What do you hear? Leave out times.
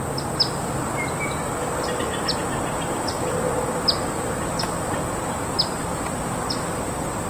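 Insects keep up a steady high buzz with faint, quick chirping.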